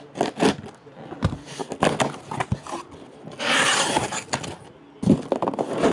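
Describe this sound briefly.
A cardboard shipping case being opened by hand, and shrink-wrapped card boxes slid out and stacked. Cardboard and plastic scrape and rustle in irregular bursts.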